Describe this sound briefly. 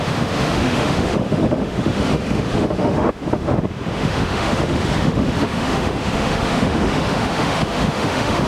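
Floodwater rushing and churning through a breach in a road embankment: a loud, steady rush of turbulent water, with wind buffeting the microphone.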